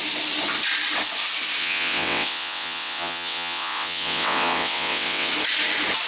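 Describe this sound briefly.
PP bottle making machine running: a steady hiss of compressed air from its pneumatic cylinders.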